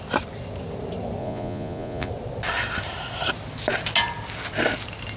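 A knife cutting through an omelette on a wooden chopping board: a few sharp clicks and taps of the blade on the board, the sharpest about four seconds in, over a faint steady hiss.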